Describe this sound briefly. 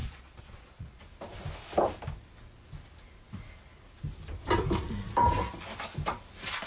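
Boards and tools being handled on a wooden workbench: scattered thunks, knocks and rubbing.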